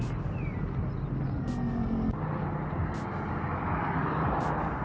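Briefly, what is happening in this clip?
A motor vehicle passing close by on the road.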